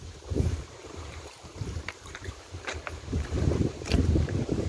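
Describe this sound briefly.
Wind buffeting the microphone in uneven gusts, with a few sharp clicks.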